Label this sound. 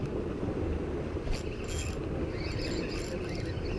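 fishing reel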